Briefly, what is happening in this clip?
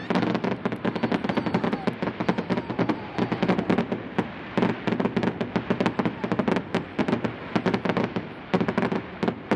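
Aerial fireworks going off.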